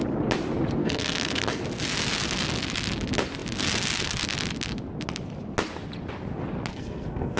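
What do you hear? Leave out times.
Krevad 'Thunder Lord' 19-shot firework cake firing.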